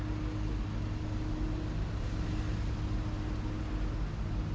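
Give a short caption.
Traffic on a busy city road: a steady rumble of vehicle engines.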